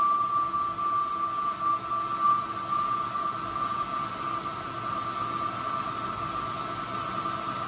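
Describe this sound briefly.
Manual metal lathe running, with a steady high whine from the tool cutting the spinning workpiece. The whine fades out.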